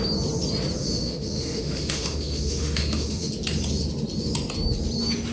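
Edible-nest swiftlets twittering in their nesting house: a continuous run of thin, high, wavering chirps, with a few sharp clicks scattered among them.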